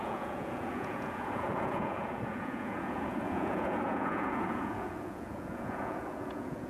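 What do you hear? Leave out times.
Twin-engine business jet of the Bombardier Global type climbing out after takeoff: a steady jet roar that swells and fades.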